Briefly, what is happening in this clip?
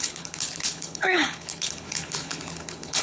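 Plastic packaging tape being picked at and peeled off a plastic toy capsule by hand, crinkling and crackling in irregular small clicks.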